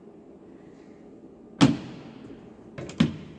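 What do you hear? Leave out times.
Sharp metallic clanks from the Ghiringhelli M200 CNC centerless grinder's automatic part-handling mechanism.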